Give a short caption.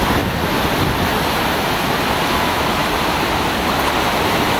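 Steady, loud rush of white water from Bow Falls, a broad, low waterfall and rapids on the Bow River.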